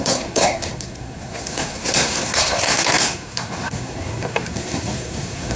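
Plastic cling wrap crinkling over a mixing bowl, mixed with scattered light clicks and taps of handling, with a denser crinkly stretch about one and a half to two and a half seconds in.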